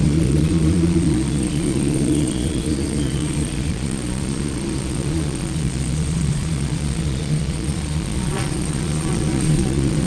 Il est midi à Vions, la cloche sonne mais un avion de tourisme trace un bel effet Doepler dans le ciel, je me suis abrité du vent sur le côté d'un champ de tournesols, les feuillages voisins bruissent au rythme du vent. C'est très international sur la piste cyclable.